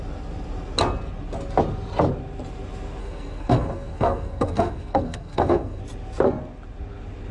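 Heavy wooden boards knocking and clattering as they are slid and set down onto a steel flatbed truck bed, about a dozen hollow knocks over five seconds, some in quick pairs.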